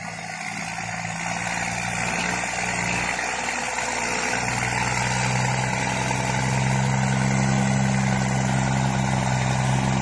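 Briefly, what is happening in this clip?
New Holland T6050 tractor's diesel engine running as the tractor pushes gravel with a front blade.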